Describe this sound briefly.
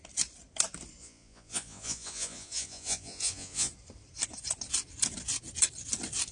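A large machete-style blade being drawn along a freshly cut green branch, shaving off its bark in quick repeated scraping strokes.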